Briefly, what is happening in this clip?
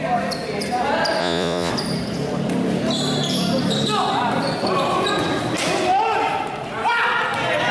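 A basketball being dribbled on a hard court floor, with repeated bounces, under steady shouting and calling from players and spectators that echoes around a large gym.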